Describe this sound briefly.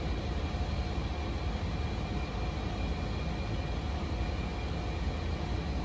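2006 NABI 40LFW transit bus with a Cummins ISM diesel, heard from inside the passenger cabin: a steady low engine rumble with road and body noise and a faint steady whine.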